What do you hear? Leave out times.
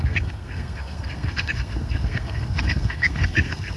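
Mallard ducks quacking over and over in quick series, with a low wind rumble on the microphone.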